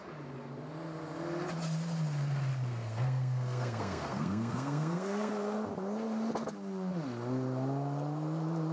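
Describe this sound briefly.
Mazda 323 GTX rally car's turbocharged four-cylinder engine, driven hard on a loose, snowy stage. The engine note repeatedly climbs and drops as the driver accelerates, shifts and lifts, with the pitch falling sharply as it passes.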